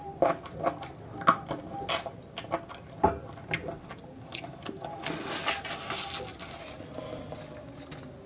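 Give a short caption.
Close-miked eating: wet chewing and sharp mouth clicks while eating chicken curry and fried puri by hand, with louder crackling as the crisp, puffed puri is torn apart.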